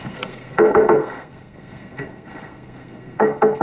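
Knuckles knocking on a wooden door: three quick knocks about a second in, then three more near the end.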